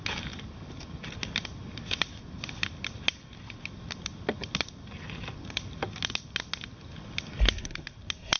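Wood fire crackling with sharp, irregular pops, mixed with the crinkle and rustle of plastic bags and a nylon dry bag being handled.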